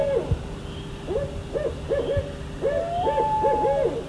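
An owl hooting in three phrases of short rising-and-falling notes, each phrase a few hoots in quick succession.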